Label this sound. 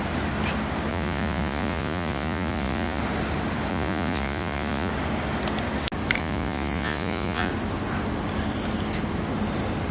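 insects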